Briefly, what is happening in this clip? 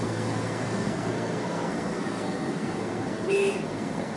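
Car driving in city traffic, heard from inside the cabin: a steady engine and road hum.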